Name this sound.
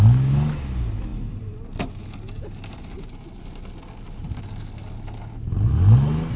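SUV engine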